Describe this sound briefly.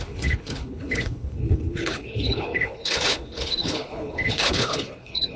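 Camera shutters clicking irregularly, several in quick bursts, with short high peeps in between.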